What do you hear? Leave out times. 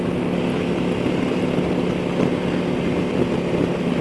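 Harley-Davidson Road King Special's V-twin, fitted with Vance & Hines slip-on mufflers, running under way.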